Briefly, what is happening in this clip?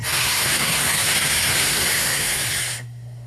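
A long direct-lung draw on a rebuildable dripping atomizer (Valhalla RDA with AJ Holland coils, about 0.3 ohm at 140 watts).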